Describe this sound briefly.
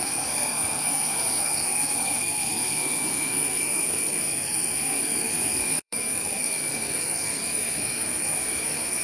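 A steady insect chorus, a constant shrill high whine with a shimmering pulsing note, over an even rushing hiss from the flood-swollen river.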